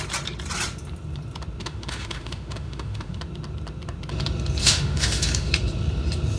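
Plastic-lidded spice jars handled and shaken over a fish: a run of small clicks and taps from the lids and jars, with a cluster of louder clicks about four and a half seconds in.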